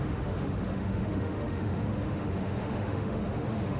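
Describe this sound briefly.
Military helicopter flying past: loud, steady rotor and engine noise.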